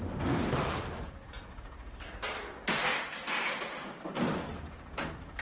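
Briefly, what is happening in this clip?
Scrap metal thrown from a pickup bed onto a scrap pile, clattering and crashing in repeated bursts.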